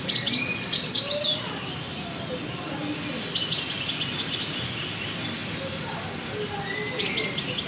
Via S. Francesco, Serra De Conti AN, Italia - lunchtime soundscape
You can hear cooking sounds and some fragments of conversation of a mother and her children an house near the recording spot and the church bells far away. Many bird sounds too that surround the place.
(binaural: dpa into Zoom H6)
Serra De Conti AN, Italy, 26 May 2018